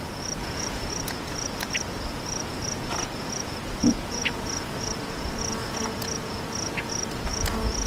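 An insect chirping in a steady, even rhythm, about three short high chirps a second, with a few faint clicks.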